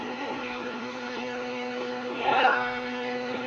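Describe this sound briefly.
Hydraulic baling press's electric motor and pump unit running with a steady hum.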